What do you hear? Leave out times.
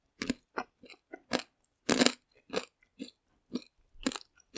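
A person chewing hard, crunchy food.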